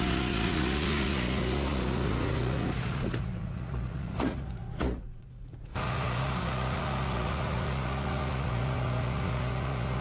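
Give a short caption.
An engine running at a steady speed.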